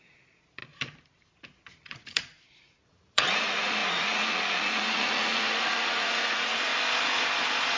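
A few light plastic clicks and knocks as the motor head is fitted onto a food processor's lid. About three seconds in, the food processor's motor starts suddenly and runs steadily with a held whine, blending corn fritter batter of corn, flour, eggs and spring onion.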